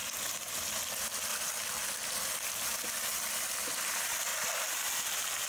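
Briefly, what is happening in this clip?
Hot cooking oil sizzling and crackling steadily in a pan, heating for frying chicken, with a constant run of small pops.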